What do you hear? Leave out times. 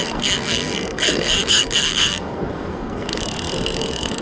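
A phone's ringback tone on an unanswered call.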